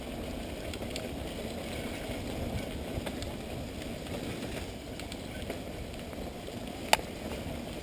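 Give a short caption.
Mountain bike riding over a muddy, rutted dirt trail.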